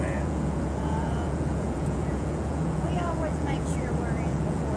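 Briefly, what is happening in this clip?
Steady low drone of an airliner cabin in flight, unchanging throughout.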